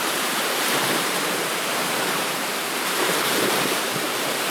Neringos sav., Lithuania - The Beach at Night
Recordist: Saso Puckovski
Description: On the beach on a calm morning. Waves crashing. Recorded with ZOOM H2N Handy Recorder.